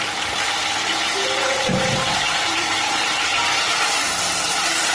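Chopped red peppers, red onion and basil sizzling steadily in olive oil in a saucepan while a wooden spoon stirs them, with a single knock about two seconds in.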